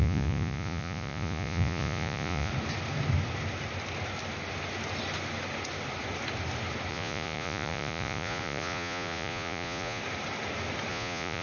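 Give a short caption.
Steady rain falling, an even hiss, with low rumbles swelling and fading several times.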